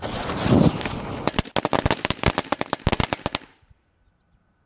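Homemade firecracker filled with firework powder going off: the charge bursts into a loud rushing hiss, then a rapid string of sharp crackling pops runs for about two seconds and stops abruptly.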